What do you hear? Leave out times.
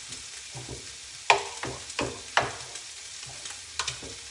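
Pork mince sizzling steadily in a frying pan while a wooden spoon stirs the sauce through it, with many short scrapes and knocks against the pan.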